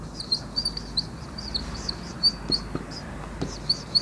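Marker squeaking on a whiteboard while writing: a quiet string of short, high squeaks at an uneven pace, with a few faint taps.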